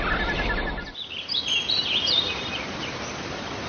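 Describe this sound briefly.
Forest ambience.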